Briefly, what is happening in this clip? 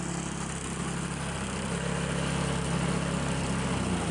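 McLane reel mower's Briggs & Stratton 3.5 hp single-cylinder four-stroke engine running steadily.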